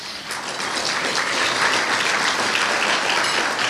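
Audience applause, building over the first half-second and then holding steady.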